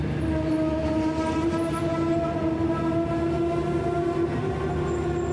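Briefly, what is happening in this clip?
Passenger train pulling into a station, its carriages rolling slowly past close by with a steady low rumble.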